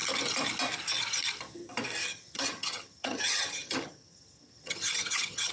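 Metal spoon stirring and scraping around a small stainless-steel saucepan of melted butter sauce, in quick uneven strokes with a short pause about three and a half seconds in.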